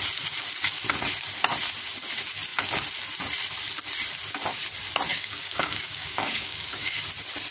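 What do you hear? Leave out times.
Spiny gourd pieces frying in oil in a kadai, a steady sizzle, with repeated stirring strokes scraping through the pan as the just-added salt and spice powders are mixed in.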